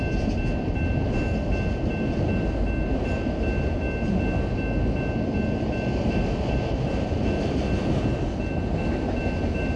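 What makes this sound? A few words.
freight train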